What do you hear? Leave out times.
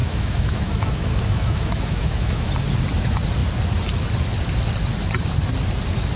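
A high, fast-pulsing insect buzz starts and stops several times.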